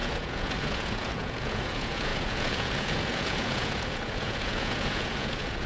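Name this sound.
rain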